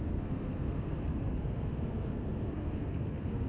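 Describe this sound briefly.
Heavy rain during a storm, a steady, deep rushing noise that carries on without a break.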